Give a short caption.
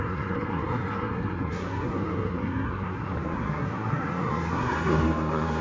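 Steady road traffic noise.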